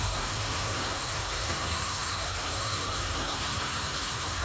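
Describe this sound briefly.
Handheld electric rotary tool running at high speed, its bit grinding into a mold pattern being carved for brass casting: a steady hiss with a thin high whine.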